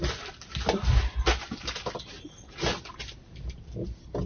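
Small plastic candy bags rustling and crinkling as they are rummaged through, with a few sharper crackles.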